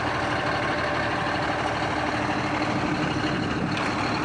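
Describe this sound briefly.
Diesel engines of JCB farm machines running steadily.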